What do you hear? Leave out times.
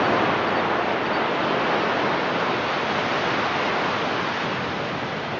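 Ocean surf breaking and washing up a sandy beach.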